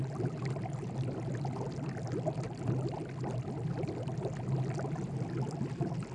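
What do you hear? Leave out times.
Water boiling in a pot: a dense, steady bubbling that keeps an even level throughout.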